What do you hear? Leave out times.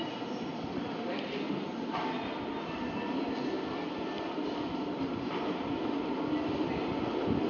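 A steady low rumble throughout.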